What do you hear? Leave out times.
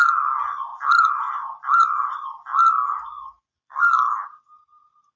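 Zebra dove (perkutut) cooing.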